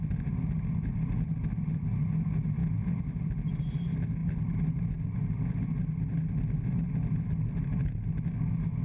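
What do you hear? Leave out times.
Steady wind rush and low buffeting on a handlebar-mounted GoPro Hero 3+ moving at racing speed in a pack of road bikes, with tyre and road rumble underneath.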